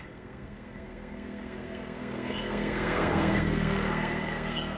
Kangding St., Taitung City - Small village
Small village, Birdsong, Traffic Sound, Very hot weather
Zoom H2n MS + XY